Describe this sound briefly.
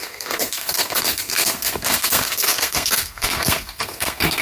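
Red gift-wrapping paper crinkling and tearing as a present is unwrapped by hand: a rapid, irregular run of crackles and rips.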